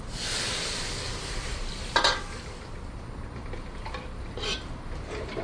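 Stock poured into a hot steel wok, sizzling loudly as it hits the pan about half a second in and dying down within a couple of seconds. A metal ladle clinks sharply against the wok partway through, then taps and scrapes a few more times as the stock is stirred.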